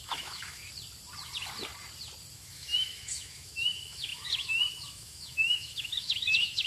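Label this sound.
fish splash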